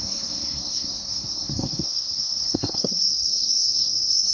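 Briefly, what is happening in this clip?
Dense, steady chorus of chirping insects, an unbroken high-pitched buzz.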